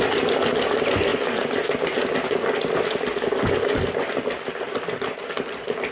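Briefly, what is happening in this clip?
Small washing machine running a wash cycle.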